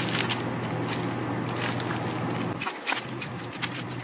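Metal cookie scoop scraping dough from a stainless steel bowl and releasing it onto parchment paper: a few soft scrapes, clicks and rustles of the paper. Under them is a faint low steady hum that stops about three seconds in.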